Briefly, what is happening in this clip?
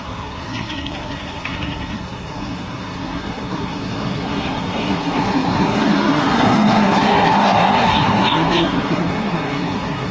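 Birds chirping over steady outdoor ambience.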